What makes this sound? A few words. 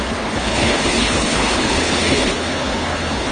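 passenger train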